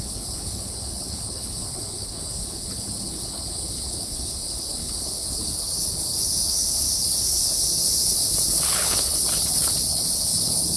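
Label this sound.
insects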